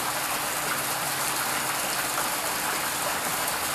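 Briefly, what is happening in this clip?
Garden birdbath fountain running, its water splashing and trickling steadily into the basin.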